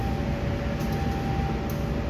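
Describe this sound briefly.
Diesel-electric locomotive hauling a passenger train out of the station.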